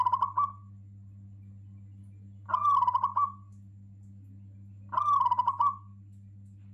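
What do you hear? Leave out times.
Zebra dove (local perkutut) singing.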